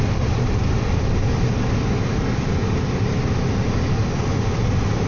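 Steady engine and road noise heard inside a slow-moving car's cabin.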